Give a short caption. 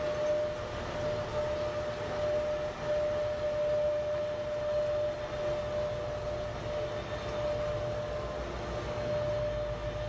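BelAZ 75710 mining dump truck, driven by two MTU 16-cylinder diesel engines with electric drive, running past under load.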